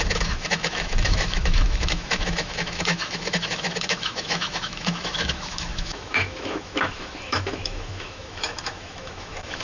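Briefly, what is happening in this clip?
Steel hand chisel paring hardwood: repeated short scraping shaves as the blade is pushed across the grain.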